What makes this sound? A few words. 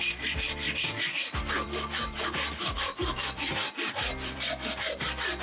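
hand saw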